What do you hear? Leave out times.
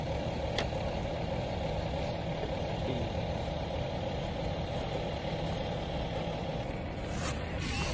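Small electric gear motors of a Huina RC excavator whirring and grinding as it works, with a steady whine.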